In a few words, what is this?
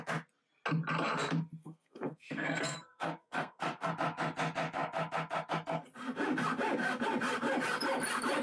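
hand saw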